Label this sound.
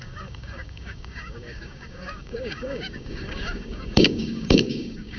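goose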